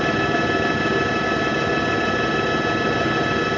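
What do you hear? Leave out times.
Helicopter running steadily, heard from on board: a constant engine and rotor noise with several steady high-pitched whining tones over it.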